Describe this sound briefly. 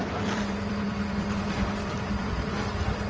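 Skip loader lorry's diesel engine running with a steady hum while its hydraulic arms lift a skip on chains, with a few sharp knocks now and then.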